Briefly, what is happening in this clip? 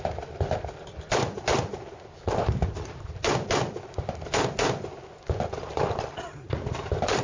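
AR-style rifle firing a string of shots, many in quick pairs.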